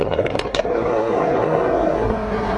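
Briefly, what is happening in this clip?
2019 Camaro SS 6.2-litre V8 heard at its dual-mode exhaust tips while driving. The engine is revved up in a low gear and let off several times, and the exhaust pops and crackles as the revs fall.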